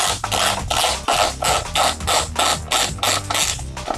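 Socket ratchet working in quick short back-and-forth swings, a raspy burst of pawl clicking on each swing, about three a second, as a 10 mm bolt is undone.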